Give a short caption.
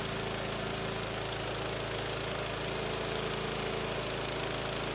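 Woodland Mills HM130MAX portable bandsaw mill's gasoline engine running steadily at throttle, with the band blade turning.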